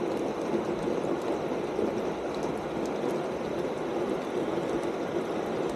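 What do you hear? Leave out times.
Steady rain falling on a corrugated tin roof: a dense, even patter with the odd sharper drop tick.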